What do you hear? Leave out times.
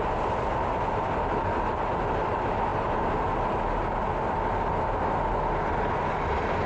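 Keihan 800 series electric train running steadily through a subway tunnel, a continuous rumble of wheels on rails and running gear heard inside the car.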